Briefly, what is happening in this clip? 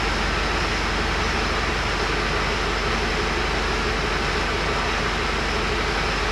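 Tractor engine running steadily at a constant speed while it drags a frozen dozer blade.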